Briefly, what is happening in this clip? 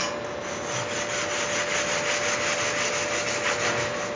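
Steel bar rasping and scraping against the mould and rail head of a fresh thermite rail weld, in uneven strokes that swell and fade.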